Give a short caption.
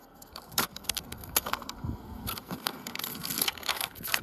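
Masking tape being peeled off a car's rear window while the paper sign crinkles.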